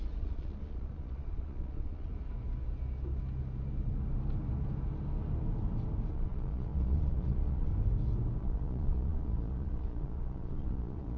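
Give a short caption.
Car driving, heard from inside the cabin: a steady low rumble of engine and tyres on the road, with the engine note rising and falling.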